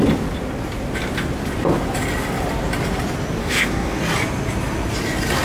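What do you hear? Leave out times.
Knocks from construction work.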